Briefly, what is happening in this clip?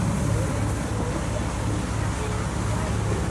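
A small boat's engine running with a steady low drone, with wind and water noise.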